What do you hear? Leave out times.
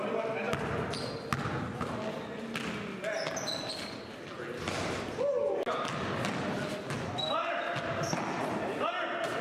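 Basketball dribbled on a gym floor in a large hall, with repeated ball bounces and players' voices calling out across the court.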